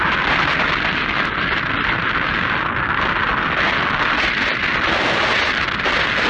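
Steady rushing hiss of wind and sea-wash on an offshore rock.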